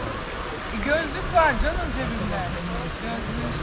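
Indistinct voices of people talking in the background, over a steady low background noise.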